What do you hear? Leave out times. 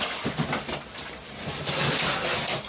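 A plastic seedling tray being moved and set down: rustling and handling noise.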